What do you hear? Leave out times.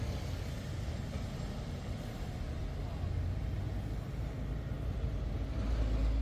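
Street traffic noise as a vintage Milan Peter Witt-type tram approaches.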